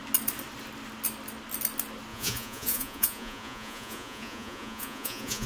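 Watermelon chunks being dropped by hand into a plastic mixer-grinder jar: scattered light taps and clicks against the plastic, irregularly spaced.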